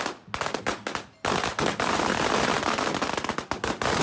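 A string of firecrackers going off in rapid, continuous bangs, with two brief pauses in the first second and a half.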